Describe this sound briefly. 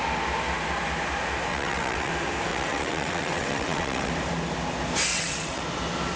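A grade-crossing bell rings steadily while a GE Dash 9-44CW diesel locomotive sounds its air horn in long blasts for the crossing.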